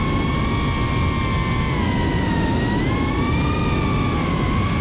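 FPV cinewhoop drone's motors and propellers whining steadily in flight, the pitch dipping a little and rising again as the throttle changes, over a low rushing of wind and prop wash.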